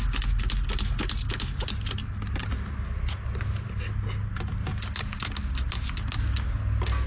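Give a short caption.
Trigger spray bottle of leak-detection soap solution squirted again and again at a propane tank's regulator and fittings in a gas leak test.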